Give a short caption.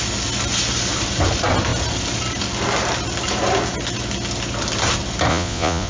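Eggs sizzling in a hot oiled wok as they are scrambled. A spatula scrapes and knocks against the pan now and then.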